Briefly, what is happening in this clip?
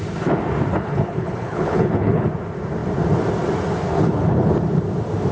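Thunderstorm at night: heavy rain hissing steadily, with thunder rumbling and swelling again and again.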